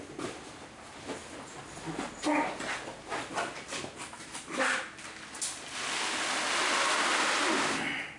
Dragging a body across a concrete floor
Somebody grunts as they drag a dead body across a concrete floor.
Hear all of my packs here.
field-recording, murderer, killer, scrape, dead-body, staged, foley-sound, floor, cadaver, assassin, ground, scraping, body, drag, dragging, crime-scene, grunt, heavy, corpse, coverup, hitman, crimescene, basement, foley, true-crime